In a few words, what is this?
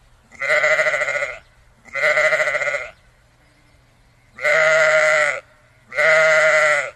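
sheep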